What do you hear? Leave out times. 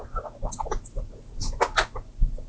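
Close-miked eating sounds: a flat wooden spoon scraping and scooping a pink-glazed ice cream cake, mixed with wet mouth smacks and chewing, in a quick irregular run of small clicks and crackles.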